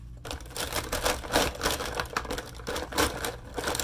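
Plastic felt-tip markers clattering against each other and the bin as a hand stirs and rummages through a bin full of them. A dense, irregular rattle that starts about half a second in.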